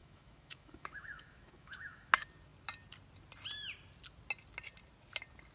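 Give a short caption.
Metal spoon clicking and scraping against an enamel bowl as rice is scooped, a string of sharp clicks. A bird chirps briefly several times.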